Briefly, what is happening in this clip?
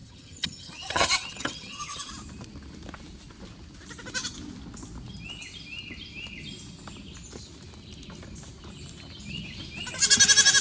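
Goat kids bleating.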